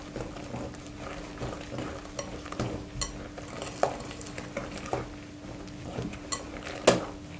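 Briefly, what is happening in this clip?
Wire hand whisk stirring thick cake batter in a glass bowl, faint and irregular, with light clicks of the wires against the glass.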